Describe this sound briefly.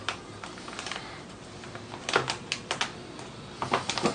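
Plastic vacuum bag rustling, with clicks as the lid of a countertop vacuum sealer is shut and pressed down.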